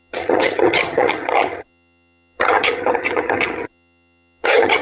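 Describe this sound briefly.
Thick cream-and-powder batter being stirred by hand in a metal bowl, the utensil scraping and tapping against the bowl in quick strokes. It comes in three bursts.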